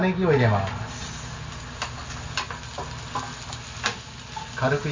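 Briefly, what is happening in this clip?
Food sizzling in hot oil in a frying pan, first seared chicken breast pieces and later sliced onions, with light clicks of a utensil against the pan.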